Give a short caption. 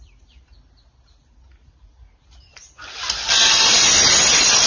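Chisel cutting a wooden mallet handle spinning on a wood lathe: a loud rasping hiss of wood being shaved, in repeated passes with short breaks.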